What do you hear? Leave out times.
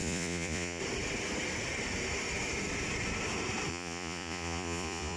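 Koleje Dolnośląskie 31WE Newag Impuls electric multiple unit running past along the platform.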